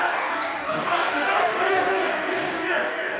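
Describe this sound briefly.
Futsal ball being kicked and bouncing on a sports-hall floor, a few sharp thuds, under voices of players and spectators echoing in the large hall.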